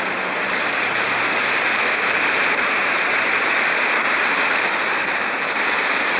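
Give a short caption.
Steady rushing of river water.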